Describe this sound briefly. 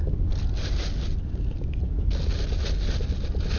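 Thin plastic carrier bag crinkling and rustling in about five short bursts as fish are handled into it, over a steady low rumble.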